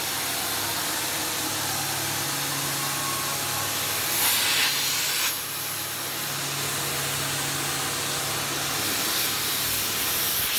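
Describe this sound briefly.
Steady hiss and crackle of electric arc welding on the steel hull plate.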